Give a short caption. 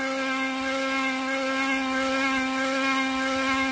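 Small nitro glow engine of an RC drift car running at high, steady revs.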